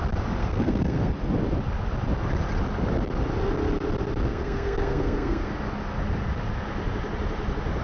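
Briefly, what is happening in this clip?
Motorcycle engine running on the move under heavy low wind rumble.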